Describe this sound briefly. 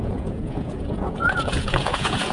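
Pony galloping on turf with wind rushing over a helmet-mounted microphone.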